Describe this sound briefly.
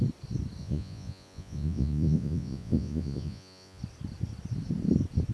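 A steady, high chorus of insects trilling, under irregular low rumbling gusts of wind buffeting the microphone.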